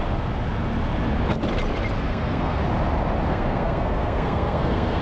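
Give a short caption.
Riding a motorbike in traffic: steady wind and road rush with the bike's engine running underneath.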